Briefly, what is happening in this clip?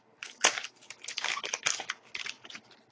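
Trading cards and a foil card-pack wrapper being handled. There are quick, irregular bursts of crisp rustling.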